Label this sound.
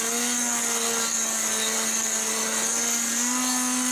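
hand mixer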